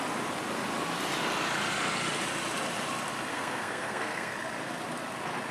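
Motorcycle engines and road traffic noise as motorbikes cross the railway tracks, a steady level throughout.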